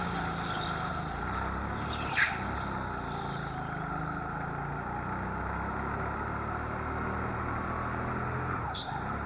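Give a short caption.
Go-kart motor heard onboard while lapping, its pitch rising and falling again and again through the corners.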